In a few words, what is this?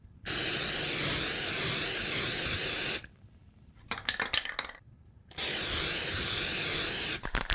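spray can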